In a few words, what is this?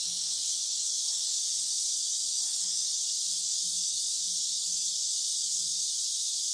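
cicada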